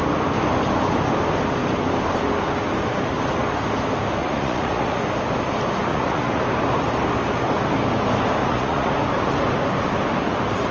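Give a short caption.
Steady busy city street ambience: a dense, even wash of noise with no single sound standing out.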